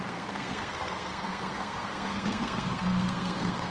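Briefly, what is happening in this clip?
Lionel O gauge NW-2 switcher and freight cars running along three-rail track.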